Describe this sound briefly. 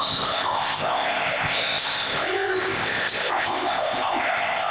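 Basketball game din echoing in a large hall: many overlapping distant voices, sneakers squeaking on the court and a ball bouncing, with no single sound standing out.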